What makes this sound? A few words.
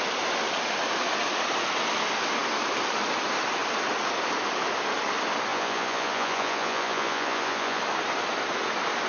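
waterfall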